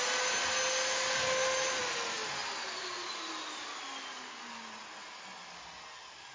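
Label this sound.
power tool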